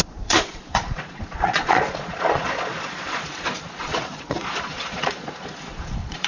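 A compound bow fired once: a single sharp crack of the released string about half a second in. After it come scattered lighter knocks and rustles.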